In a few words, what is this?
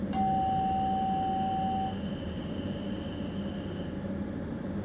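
signal bell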